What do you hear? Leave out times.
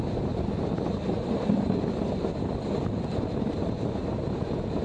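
Steady rumble of a 750 mm narrow-gauge train rolling along the track, heard from an open-air carriage.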